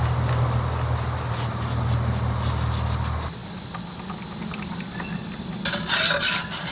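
Crickets chirping steadily, over a steady low hum that stops about three seconds in. Near the end come a few short, loud scraping rattles.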